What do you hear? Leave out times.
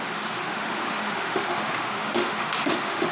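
Wire whisk beating egg in a stainless steel mixing bowl.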